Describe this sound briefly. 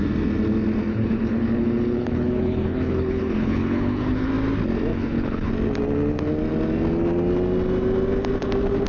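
Ducati Panigale V4 superbike's V4 engine through a Termignoni exhaust, heard on board while riding. The engine note climbs slowly and falls back several times as the bike pulls and eases off.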